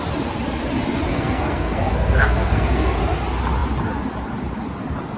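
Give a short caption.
A car driving past on the street.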